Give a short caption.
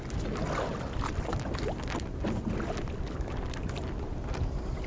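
Motorboat engine running steadily under way, a constant low hum, with irregular splashes and knocks of water against the hull.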